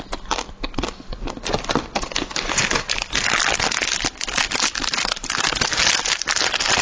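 Plastic wrapper of a mini Magnum ice cream bar crinkling and tearing as it is opened by hand.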